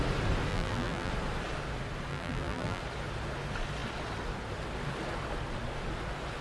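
Ocean surf washing on the shore, with low wind rumble on the microphone; loudest at the start, then easing to a steady wash.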